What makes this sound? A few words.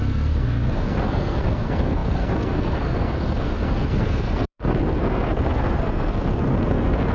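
motorcycle engine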